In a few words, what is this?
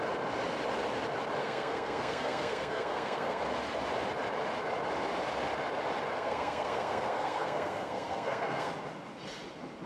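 subway train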